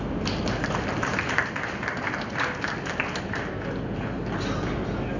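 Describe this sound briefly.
Short burst of applause from a small group clapping by hand.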